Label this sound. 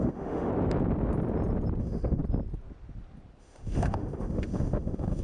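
wind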